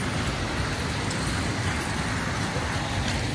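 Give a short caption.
Busy street traffic: auto-rickshaws and cars driving past.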